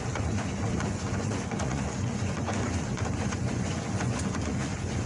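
Boat under way on open water: a steady low rumble of engine and wind buffeting the microphone, with scattered crackles.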